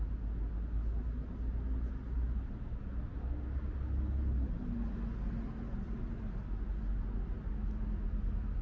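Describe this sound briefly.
Steady city road traffic on a multi-lane road.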